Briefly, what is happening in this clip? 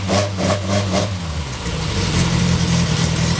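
1958 Austin-Healey Sprite Mk1's 948 cc BMC A-series four-cylinder engine, on twin SU carburettors, running steadily just after its first start following a full restoration.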